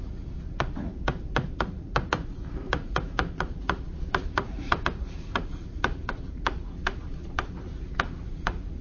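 Handwriting on a tablet touchscreen: the writing tip taps and scratches on the glass in quick, irregular clicks, several a second, as words are written out.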